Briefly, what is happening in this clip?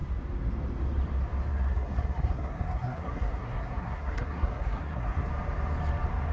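CRRC Zhuzhou light rail vehicle approaching under electric traction.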